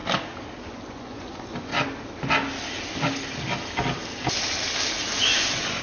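An egg frying in a hot pan: a few sharp taps, then sizzling that builds from about two and a half seconds in and is loudest a little after halfway.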